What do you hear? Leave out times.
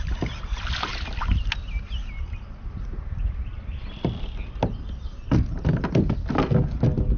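Fishing kayak on the water.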